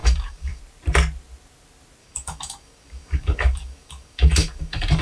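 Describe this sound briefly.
Computer keyboard keys tapped in short, scattered clusters of a few keystrokes at a time, with pauses between them, as shortcuts are pressed while working in 3D software.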